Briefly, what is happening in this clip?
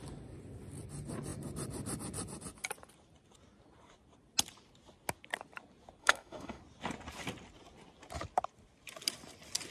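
Dry sticks and branches being handled and piled for firewood.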